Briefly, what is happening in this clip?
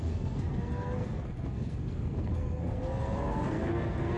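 Porsche 718 Cayman GT4 RS at speed on track: its 4.0-litre flat-six is heard under heavy wind rush on the rear-mounted microphone, and the engine note rises in pitch as it accelerates.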